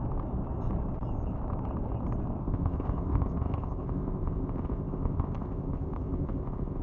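Road and wind noise inside a moving car's cabin at speed: a loud, steady rumble, with scattered light ticks over it.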